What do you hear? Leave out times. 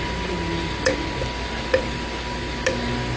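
Sharp metallic clicks from lock picking in a Sargent pin-tumbler lock cylinder: the pick and tension wrench working the pins, about seven clicks at uneven intervals.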